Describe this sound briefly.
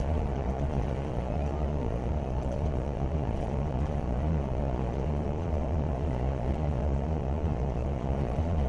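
Steady cabin noise of a Scania Omnilink city bus cruising at motorway speed: a low engine drone mixed with tyre and road noise.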